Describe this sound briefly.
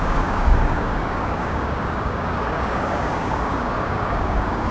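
Passing road traffic: a steady noise of vehicles.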